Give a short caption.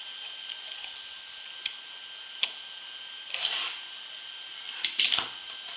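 Tech Deck fingerboard being flicked and rolled on a board.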